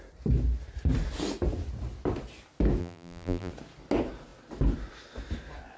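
Footsteps on an indoor staircase: a run of uneven thumps and knocks, about one every half second to a second, with one sharper click a little past three and a half seconds in.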